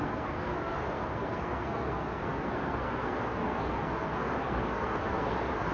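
Steady railway-station ambience: an even low rumble and hiss, with faint high bird chirps now and then.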